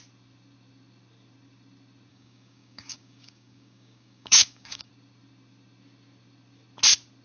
Spray sound. You can use it in your foley projects. Recorded on Logic Pro X with Rode NTG-3 and Audient iD4. EQ was applied to lower frequencies only to reduce noise.
deodorant, spray, spraying